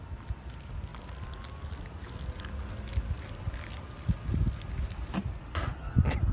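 Wind buffeting a phone's microphone, with scattered splashes and crackles as liquid is poured from a cup onto a person lying on grass, and a loud knock near the end.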